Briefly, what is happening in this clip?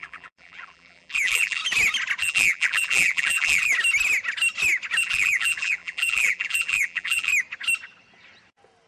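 Grey francolin calling.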